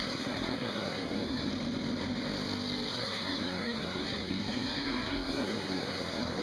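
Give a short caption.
Several racing go-kart engines running hard together, their pitch rising and falling as the karts accelerate, lift for corners and pass.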